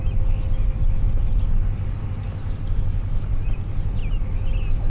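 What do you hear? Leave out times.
Steady low rumble of wind on the microphone, with birds chirping now and then.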